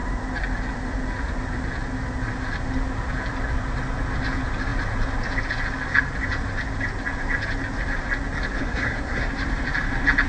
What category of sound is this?
Soundscapes > Nature